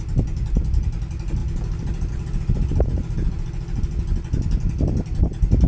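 Outrigger boat's engine running low and steady, mixed with gusty wind buffeting the microphone.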